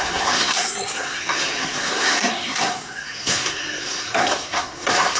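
Plastic strapping bands on cardboard cartons being cut and pulled loose: a handful of sharp snaps and clicks, with thin squeaks as the strap rubs between them.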